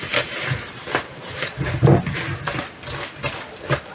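Cake batter being stirred by hand in a plastic bowl, the utensil clicking and scraping irregularly against the bowl as the lumps are worked out, with one louder knock about two seconds in.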